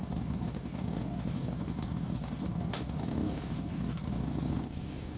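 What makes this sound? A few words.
vehicle engine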